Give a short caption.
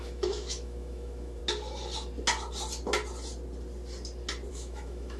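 Plastic bowl scraper scraping and knocking against the inside of a stainless steel mixing bowl as sticky bread dough is scraped out, a handful of sharp scrapes and taps.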